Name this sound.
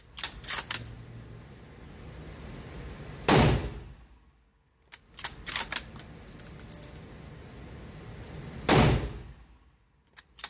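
rifle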